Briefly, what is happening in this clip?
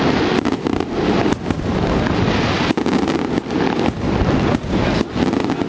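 Aerial firework shells bursting in quick succession, bang after bang with no pause, over a steady crackle.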